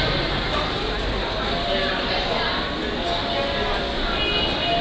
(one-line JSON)
{"title": "彰化車站, Taiwan - To the station platform", "date": "2017-01-31 19:18:00", "description": "walking in the Station, From the station hall to the platform", "latitude": "24.08", "longitude": "120.54", "altitude": "16", "timezone": "GMT+1"}